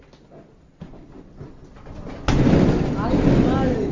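Zebu bull bellowing: a loud, rough, low call that starts abruptly about two and a half seconds in and carries on to the end, rising and falling in pitch.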